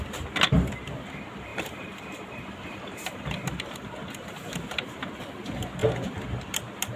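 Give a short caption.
Scattered light clicks and knocks of hands handling a radio-cassette player's plastic case and cassette deck mechanism.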